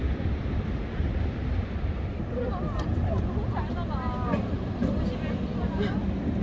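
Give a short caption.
Steady low rumble of wind and surf by the sea.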